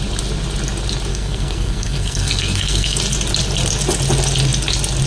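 Alu vadi, gram-flour-coated colocasia leaf slices, deep-frying in hot oil in a wok: a steady sizzle with dense crackling that gets busier in the second half as another slice goes into the oil.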